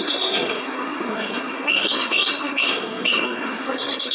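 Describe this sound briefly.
Bald eagle calling.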